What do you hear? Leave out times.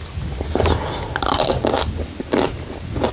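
Raw aloe leaf being bitten and chewed: many short, irregular crunches and clicks of the leaf breaking between the teeth.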